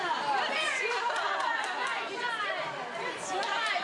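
Many voices chattering over one another, adults and high-pitched young children's voices mixed, with no single clear speaker.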